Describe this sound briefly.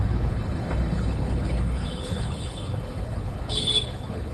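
Roadside traffic.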